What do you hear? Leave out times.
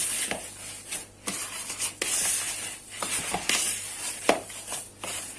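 Hand kneading and squeezing soft, oily cookie dough in a plastic bowl: irregular soft squishing and rubbing, with now and then a knock against the bowl. A faint steady low hum runs underneath.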